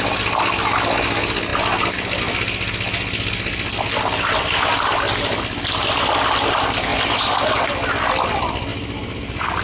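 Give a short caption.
Shallow muddy water splashing and churning as a fishing net is dragged through a pond, with fish thrashing in the water near the net.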